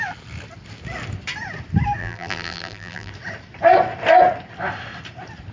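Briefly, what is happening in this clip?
Young American bully puppies whining with short high gliding calls.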